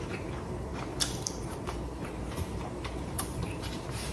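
A person chewing a mouthful of food, with a few faint short clicks scattered through it.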